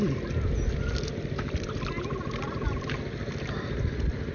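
Hands sloshing and splashing in shallow muddy water while groping for fish, with small scattered knocks. A faint, evenly pulsed trill sounds about one and a half seconds in.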